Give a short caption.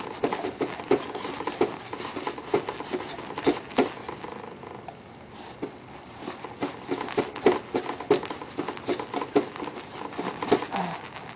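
A soft fabric toy ball with a rattle inside rattling and jingling as a baby kicks and bats it, with irregular taps.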